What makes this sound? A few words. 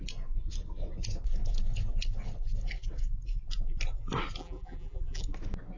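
screwdriver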